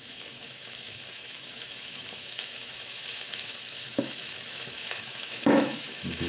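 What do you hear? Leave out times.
Steady sizzling hiss, as of meat frying on a grill, under a large kitchen knife slicing through a slab of raw wild boar meat on a wooden cutting board.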